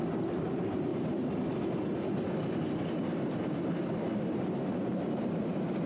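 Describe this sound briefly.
London Underground 1962 Stock rail adhesion train running through the station on the near track.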